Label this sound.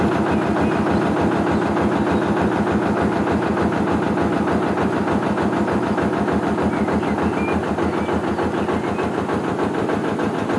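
boat engine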